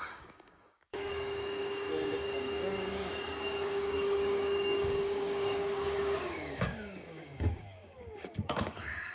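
Wet vac motor switched on suddenly, running steadily for about five seconds, then switched off and winding down with a falling whine. A few sharp knocks follow near the end.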